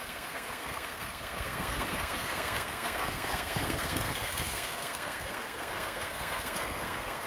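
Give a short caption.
Steady hiss of light rain on a corrugated metal roof overhead, with gusts of wind buffeting the microphone.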